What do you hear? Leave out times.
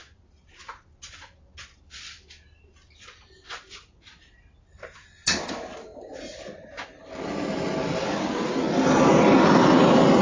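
Handheld gas torch running with a steady hiss as it is played over freshly poured epoxy to pop surface bubbles.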